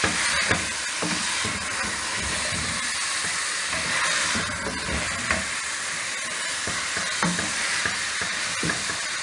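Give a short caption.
Radish pods (mongray) and chicken mince sizzling in a pot while a wooden spoon stirs them, with scattered light scrapes and knocks against the pan.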